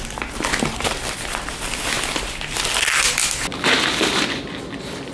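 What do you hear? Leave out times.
Dry wrapping leaves crinkling and rustling in irregular handfuls as they are peeled back from a leaf-wrapped sticky-rice cake.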